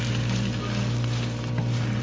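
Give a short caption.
Slotted wooden spatula stirring and scraping thick, sticky biko (glutinous rice cooked in coconut cream and brown sugar) in a nonstick wok, the mixture sizzling softly as it nears doneness. Now and then the spatula knocks against the pan with a sharp click, over a steady low hum.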